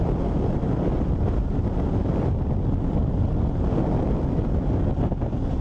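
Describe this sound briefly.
Steady, heavy wind rush on a helmet-mounted camera's microphone while riding a Honda CBR600RR sport bike at highway speed.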